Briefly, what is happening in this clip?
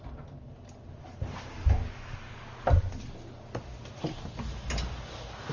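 Irregular knocks and clatters of household objects being handled.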